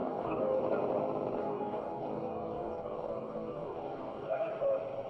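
Engine noise of a group of motorcycles running steadily on an old film soundtrack, thin and band-limited, cutting off abruptly shortly before the end.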